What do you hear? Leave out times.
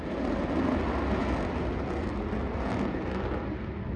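Jet noise from an F-22 Raptor's twin Pratt & Whitney F119 turbofans as the fighter flies away, heard at a distance.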